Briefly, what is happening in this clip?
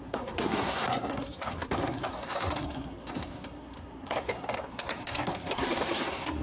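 Clear plastic storage bins and food containers being set onto and slid along glass fridge shelves: clusters of clattering knocks and clinks of plastic and glass, coming in bursts with short pauses between.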